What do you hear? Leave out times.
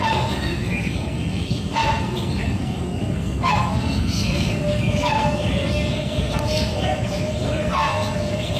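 Many birds calling.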